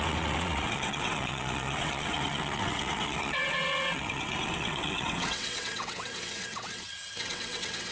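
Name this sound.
truck engine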